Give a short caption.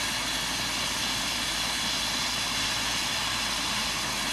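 Dry ice blasting gun's flat nozzle firing dry ice pellets in compressed air against a tyre, a loud, steady hiss that blasts the caked-on crust off the rubber.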